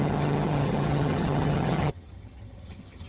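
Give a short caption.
A steady engine hum with a low drone.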